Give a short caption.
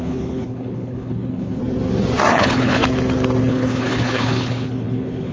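A car tyre rolling over and crushing objects on concrete.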